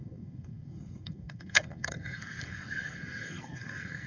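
A single sharp click about one and a half seconds in, then a steady, slightly wavering whir: a Ryobi Zeus 3000 spinning reel being cranked to retrieve the lure.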